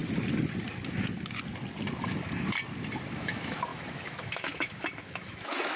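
Wind blowing across the microphone, a steady low rush, with a few light clicks scattered through it. The low rush stops abruptly near the end.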